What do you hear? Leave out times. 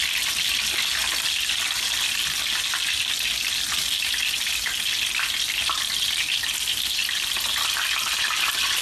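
Flour-dusted red snapper fillets frying in hot oil in a pan: a steady sizzle with fine crackling.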